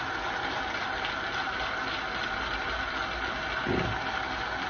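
Cylinder boring bar running steadily at speed, its electric motor and phase converter giving an even hum with a steady whine, the cutter spinning but not yet cutting into the cylinder wall.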